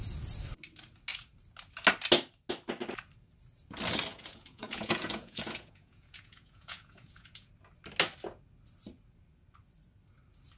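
A handful of paintbrushes being gathered and shuffled in the hands, their handles knocking together in irregular clicks and short rattles that thin out over the last couple of seconds.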